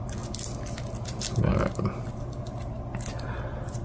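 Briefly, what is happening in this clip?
Small, sharp metal clicks and ticks of a steel spring bar and spring bar tool being worked into a rubber watch strap.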